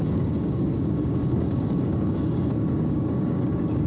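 Steady jet engine and airflow noise inside the cabin of a Boeing 737 airliner climbing after takeoff: a dense low rumble with a faint steady whine over it.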